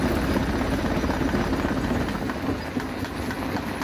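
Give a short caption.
Stone jaw crusher running, rocks clattering and cracking as they are crushed between its jaws over a steady machine rumble.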